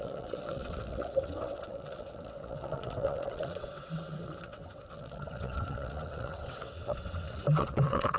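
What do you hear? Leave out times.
Underwater sound of a scuba dive.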